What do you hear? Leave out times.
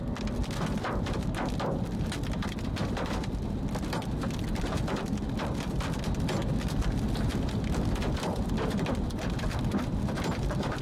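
Heavy rain pelting a car's roof and windshield, heard from inside the car as a dense, steady patter of countless small hits.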